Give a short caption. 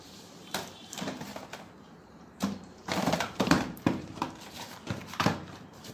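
Firecracker packets of cardboard and paper being picked up, shuffled and set down in a cardboard box: irregular rustling, scraping and light knocks.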